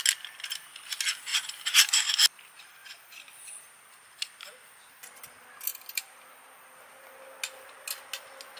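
Cloth stuff sack rustling as a pole is drawn out of it, then a few light clicks of metal as the pole's sections and a folding wire stand are fitted together.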